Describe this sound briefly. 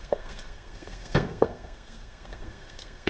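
Chopped chicken being shaken out of a plastic container into a pot of thick soup: irregular light knocks and taps of the container and utensils against the pot, with soft plops.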